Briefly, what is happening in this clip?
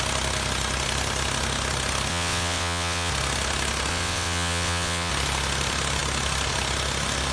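Tractor engine idling steadily, a heavy low running sound.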